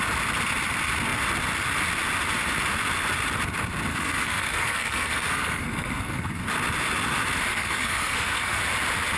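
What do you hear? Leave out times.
Loud, steady rush of freefall wind buffeting a helmet-mounted camera's microphone.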